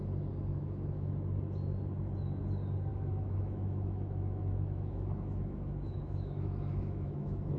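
A steady low hum, like an engine or machine running, with a few faint short high chirps.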